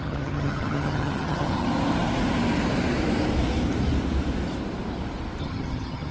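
A car driving past on a wet street, its tyre hiss and engine rumble swelling from about half a second in and fading away again.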